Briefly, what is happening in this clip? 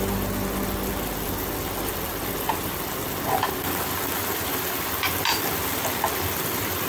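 Tomato and garlic sauce simmering in a pan: a soft steady sizzle with scattered sharp pops of bubbles bursting, about seven in all.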